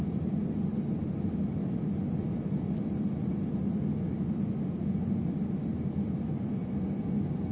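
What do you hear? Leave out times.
Steady low cabin roar of an Embraer ERJ-145LR regional jet on approach, heard from inside the passenger cabin: its rear-mounted turbofan engines and rushing airflow, unchanging throughout.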